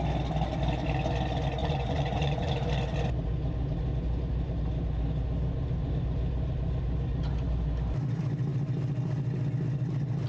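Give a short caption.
A vehicle engine running steadily.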